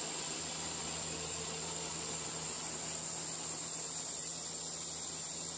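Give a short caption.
Baker portable band sawmill running steadily while milling a cedar log, a constant mechanical drone with a low engine hum and a high hiss.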